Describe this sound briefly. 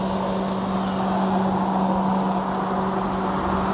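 Greenworks 60V battery self-propelled lawn mower with an X blade running and cutting grass.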